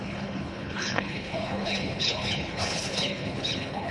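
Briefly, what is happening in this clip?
Birds chirping and calling in a string of short high calls.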